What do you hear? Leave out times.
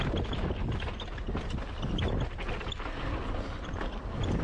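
Mountain bike riding down a frosty gravel trail: wind buffeting the camera microphone over tyres crunching on loose gravel. Frequent short clicks and knocks as the bike rattles over the bumps.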